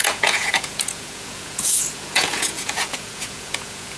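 Small scissors snipping through cardstock in a series of short, sharp cuts, with a brief rustle of the card being handled about two seconds in.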